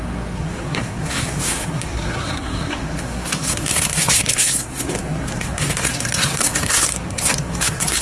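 Crinkly plastic wrappers of Mini Fashion blind-bag packets being handled and torn open: irregular crackling and crinkling in bursts, starting about a third of the way in, heaviest near the end and stopping suddenly.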